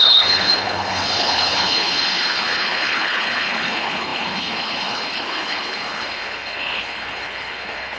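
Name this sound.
whistle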